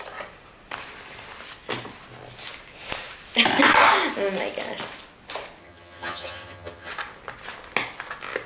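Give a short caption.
Scissors snipping and prying at a plastic-wrapped cardboard box of trading cards.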